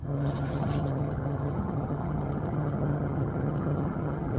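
Steady road and engine noise inside a moving car's cabin, strongest low down, with a brief dip just after the start.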